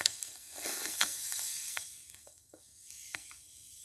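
Granulated sugar pouring from a bag into a plastic cup of coffee: a grainy hiss with light ticks. It is strongest in the first half, eases off around the middle and picks up again near the end.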